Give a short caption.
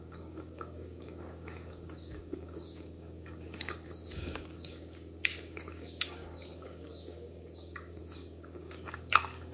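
Close-miked chewing and mouth sounds of a person eating okra soup and fish by hand, with many short, sharp clicks.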